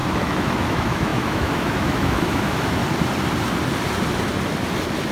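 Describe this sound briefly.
Ocean surf washing over a cobble beach, the rounded stones rolling and clattering as the waves rush in and draw back. The rush swells and eases slowly from wave to wave.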